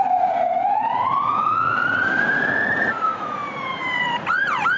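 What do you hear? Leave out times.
Fire apparatus sirens across several quick cuts.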